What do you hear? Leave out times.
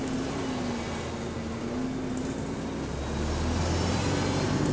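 MMC double-decker bus running on the move, heard from inside: a low drivetrain rumble with a whine that wavers at one pitch.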